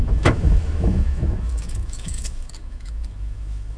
Soundscapes > Indoors
Interior POV of automatic diesel saloon car, 2011, quiet engine. Driver unlocks the car, enters the vehicle, starts the car and drives around town (Aylesbury) with pot holes, speed humps, stops at traffic lights etcetera before stopping and turning off the engine. Driver then exits the vehicle and locks the car.